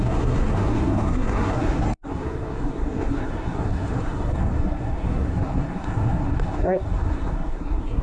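Motorcycle ride on a road: steady wind rumble on the microphone over the running engine. The sound drops out for an instant a little over one and a half seconds in.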